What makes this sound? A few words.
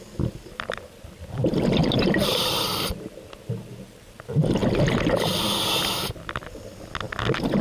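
scuba regulator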